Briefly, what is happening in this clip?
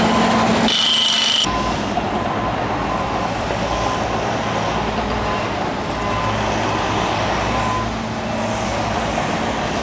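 Diesel engine of a truck-mounted mobile crane running steadily with a constant hum.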